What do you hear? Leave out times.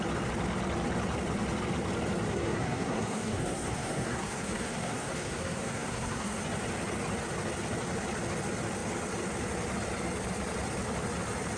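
Band sawmill running steadily, a loud continuous mechanical drone of its motor and drive.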